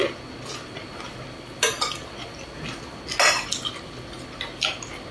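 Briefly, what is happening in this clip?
Metal fork and spoon clinking and scraping against a plate while eating: a handful of separate faint clicks.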